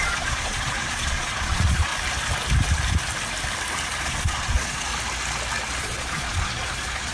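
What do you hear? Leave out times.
A small creek trickling over rocks: a steady, even hiss of running water. A few short dull low thumps come through it.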